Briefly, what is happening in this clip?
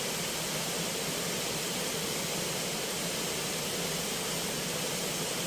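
Steady rush of water pouring through the open gates of a weir and churning in the outflow below.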